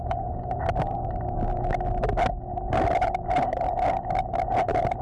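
Underwater swimming-pool ambience picked up by a submerged camera: a steady drone and low rumble with many short clicks and crackles throughout.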